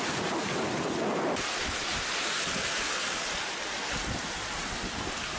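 Strong wind buffeting the microphone over the rush of breaking waves on rough open sea. The sound changes abruptly about one and a half seconds in.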